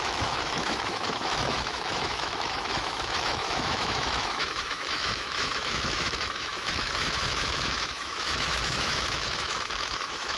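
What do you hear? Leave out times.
Passenger train running at speed, heard from on board: a loud, steady running noise, dense with short crackling clicks, from the wheels on the track and the air rushing past.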